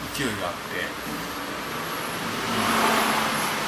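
Road traffic noise swelling up to its loudest about three seconds in, with a steady low hum beneath it.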